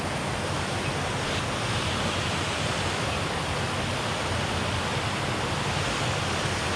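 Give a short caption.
Muddy stream water pouring over a low concrete weir: a steady rushing noise.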